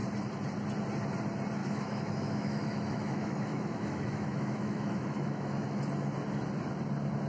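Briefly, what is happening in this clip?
Inside an intercity bus cruising at highway speed: a steady low engine drone mixed with tyre and road noise.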